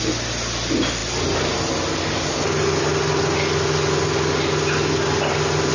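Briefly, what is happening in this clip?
Gravity-feed air spray gun hissing steadily as it sprays a finish coat onto wood, over a low steady hum.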